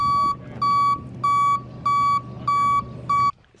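Backup alarm of a flatbed tow truck beeping as it reverses: six even beeps, about one every 0.6 seconds, over the steady rumble of the truck's engine. The sound cuts off suddenly near the end.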